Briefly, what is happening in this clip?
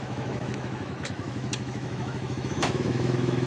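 Motorcycle engine running as the bike rides along.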